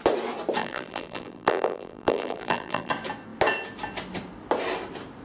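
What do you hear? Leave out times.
Kitchen knife mincing a habanero chile on a cutting board.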